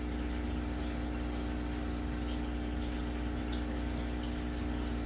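Aquarium running steadily: a constant low hum from the tank's pump with the even hiss and bubbling of air bubbles rising through the water.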